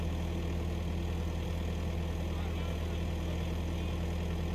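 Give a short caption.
John Deere 325G compact track loader's diesel engine running steadily with an even, deep hum.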